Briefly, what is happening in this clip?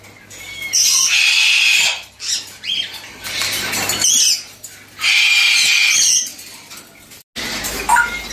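Caged parrots, red lories among them, squawking.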